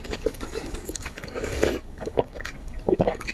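Close-miked eating sounds: chewing with a steady rhythm of about four soft clicks a second, then a few louder, wetter mouth sounds in the second half.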